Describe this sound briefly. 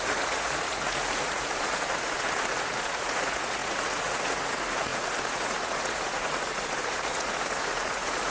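Steady rain falling on wet ground and stone walls, a constant even hiss.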